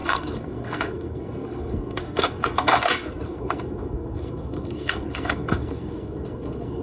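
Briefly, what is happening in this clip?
Airsoft rifle being reloaded: irregular sharp clicks and clacks of magazines going in and out and the gun being handled, some in quick clusters.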